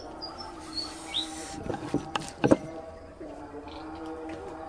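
A few short bird chirps in the first second and a half, then sharp wooden knocks around the middle, the loudest about halfway, as a wooden mortar and pestle are picked up and carried.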